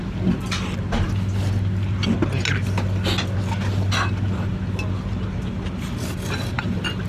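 Ramen shop room sound: a steady low hum under scattered small clinks of dishes and tableware, with one sharper clink about two and a half seconds in.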